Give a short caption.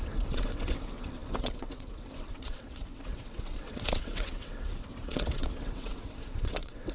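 Mountain bike riding over rough dirt singletrack: a steady low rumble of tyres and bumps, with many irregular metallic clicks and rattles from the chain and bike parts as it jolts over the ground.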